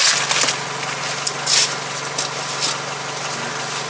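A steady low mechanical hum runs throughout. A brief scraping rustle comes right at the start, followed by a few light clicks of hand tools: a ratchet and socket being handled.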